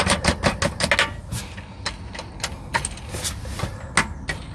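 Irregular small clicks and rattles of a star-shaped thumb screw being handled and turned onto a threaded stud on a drawer's metal mounting rail.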